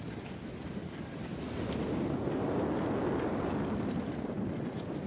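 Wind buffeting the microphone: a steady rushing noise that grows louder about one and a half seconds in.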